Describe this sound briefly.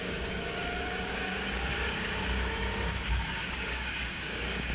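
Racing kart's petrol engine (Sodi RT8, single-cylinder four-stroke) heard onboard at racing speed, its pitch rising slowly along each straight and dropping into the corners several times over. Other karts' engines run close by.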